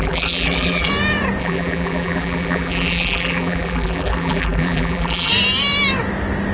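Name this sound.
cat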